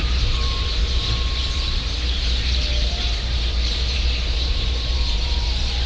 金崙村, Taimali Township - Birdsong
Small village .Traffic Sound, Birdsong
Taitung County, Taiwan